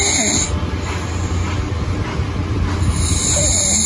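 A sleeping man snoring steadily, with a low sound.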